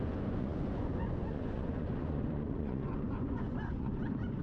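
Steady, loud wind rushing and buffeting over the microphone.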